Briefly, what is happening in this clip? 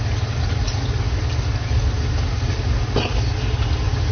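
Hot grease frying with a few scattered pops.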